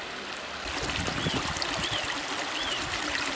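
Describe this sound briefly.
Spring-fed mountain stream flowing steadily.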